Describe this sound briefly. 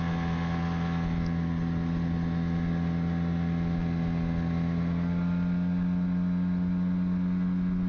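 Motorboat engine running steadily at speed, a constant droning note with many overtones.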